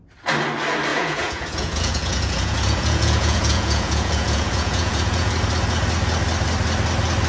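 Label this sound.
engine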